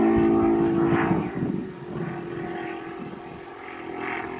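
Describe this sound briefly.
Saito 220 four-stroke glow engine of a Hangar 9 Extra 260 model aerobatic plane running in flight, a steady drone that rises and falls in pitch and loudness as the plane manoeuvres and passes.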